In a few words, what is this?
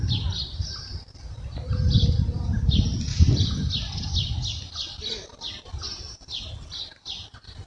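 birds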